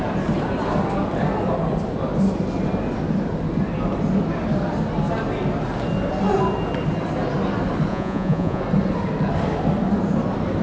neoscenes: Central Station food court